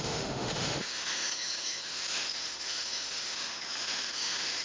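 Woodland outdoor ambience. A low, wind-like rush in the first second cuts off abruptly. After it comes a quieter hiss with a high, fast pulsing trill, like an insect or bird, from about two seconds in.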